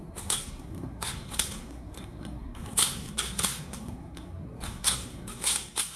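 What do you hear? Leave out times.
Plastic 3x3 speedcube, a Cubicle Valk, being turned fast by hand in a timed solve: quick runs of sharp clicking and clacking layer turns, broken by a couple of brief pauses.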